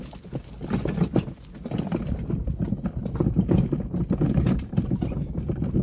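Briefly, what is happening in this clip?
Footsteps of a person walking along a muddy dirt road, a continuous irregular run of steps.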